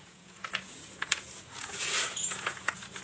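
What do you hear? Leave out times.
Dry cement balls crushed and crumbled by hand, the powder and grit pouring through the fingers: irregular crisp crunches and crackles over a soft gritty trickle.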